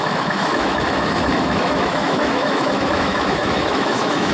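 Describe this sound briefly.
Diesel engines of big Scania tractor units running at idle, a steady low rumble.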